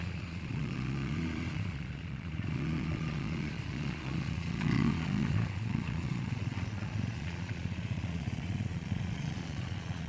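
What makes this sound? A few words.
motorcycle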